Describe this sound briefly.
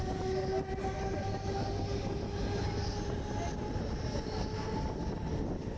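Mumbai suburban electric local train accelerating away from a station: the traction motors' whine rises steadily in pitch over the loud rumble of wheels on rail, heard from the open doorway.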